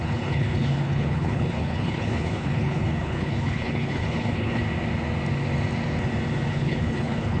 Yainville, France - Yainville ferry
The Yainville ferry, charging cars. At the end, the horses arrive.